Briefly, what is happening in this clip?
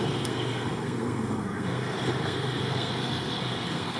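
Steady outdoor background noise, a constant even hiss.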